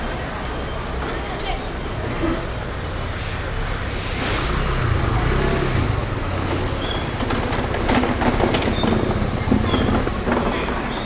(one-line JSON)
{"title": "第一果菜市場, Wanhua Dist., Taipei City - Fruit wholesale market", "date": "2017-05-06 04:12:00", "description": "Walking in the Fruit wholesale market, Traffic sound", "latitude": "25.02", "longitude": "121.50", "altitude": "11", "timezone": "Asia/Taipei"}